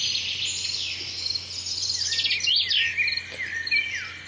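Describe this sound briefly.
Tropical forest ambience: birds chirping and insects calling in thin high-pitched notes.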